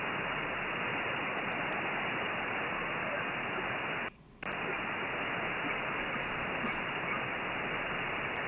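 Shortwave receiver hiss: band noise on the 20-metre amateur band from a remote SDR receiver in upper sideband mode, with nothing above about 3 kHz because of the 2.8 kHz sideband filter. The hiss drops out briefly about halfway through.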